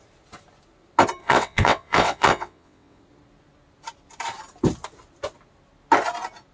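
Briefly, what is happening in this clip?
Metal clanging in short runs of three to five quick strikes.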